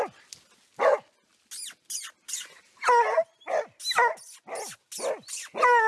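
A hunting hound barking repeatedly, about a bark every half second, breaking twice into longer howling bays, while baying at a hole in an earthen bank where quarry has gone to ground.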